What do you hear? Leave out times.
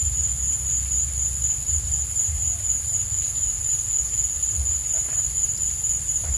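Insects trilling in one continuous, high, even tone over a low steady rumble, with a few faint clicks.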